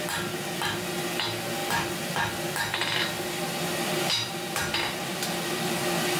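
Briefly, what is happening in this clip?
Hand hammer striking red-hot round steel bar on an anvil, forging the flat bit of a pair of blacksmith's tongs.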